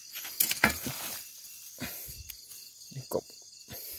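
A steady chirring of night crickets, broken by a few short knocks and rustles from hands working soil. The loudest knock comes about a second in.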